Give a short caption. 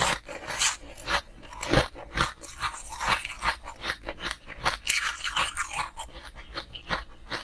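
Close-miked crunching of hard ice being bitten and chewed: a fast, unbroken run of crisp cracks and crunches.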